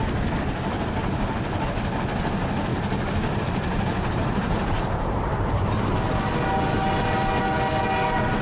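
Train running on the rails with a steady low noise, its horn sounding one long held chord over the last few seconds.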